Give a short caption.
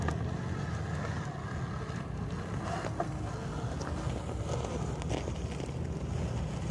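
Radio-controlled scale crawler with a Jeep Wrangler Rubicon body crawling slowly over dirt: its motor and gears whine faintly and unevenly, with scattered clicks of tyres on soil and stones. A steady low rumble of wind sits on the microphone.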